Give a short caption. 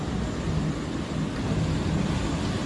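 Hurricane-force wind blowing hard, a steady rushing noise with heavy low rumble on the microphone and a faint wavering low howl.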